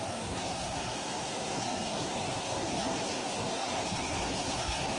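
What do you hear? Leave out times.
Waterfall plunging into a rock pool: a steady, unbroken rush of falling water.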